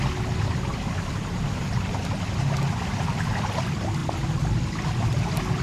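Steady trickle of running water, with a few faint light clicks.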